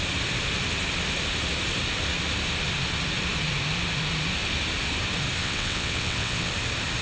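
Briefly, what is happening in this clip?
Gyroplane engine running steadily at low power as the machine rolls along the ground after landing, with a few knocks and rattles.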